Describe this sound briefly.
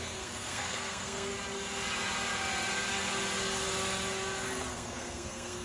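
Thunder Tiger Mini Titan electric RC helicopter in flight overhead: a steady whine of motor and rotor blades. It grows louder and softer as the helicopter moves nearer and farther away.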